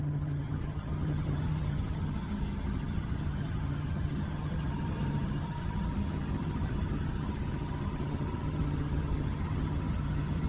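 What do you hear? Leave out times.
Boat engine running steadily at cruising speed, a loud, even low hum, with water rushing and splashing along the hull.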